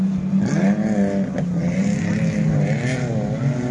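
Off-road 4x4 engine revving as it drives over a rough dirt course. The engine note rises and falls repeatedly under a steady engine drone.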